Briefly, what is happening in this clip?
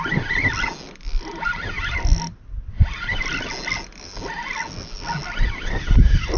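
A fishing reel is being cranked in short stretches.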